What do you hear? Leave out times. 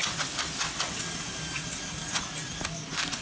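Wire spider strainer clinking against a steel kadai and crisp fried nendran banana chips rattling as they are scooped out of the oil, in scattered irregular clicks over a faint sizzle. The oil's bubbling has died down and the chips make a crisp rattle, the sign that they are fully fried.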